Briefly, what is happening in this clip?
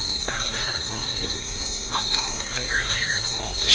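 Insect chorus: two steady high-pitched trills at different pitches that carry on without a break.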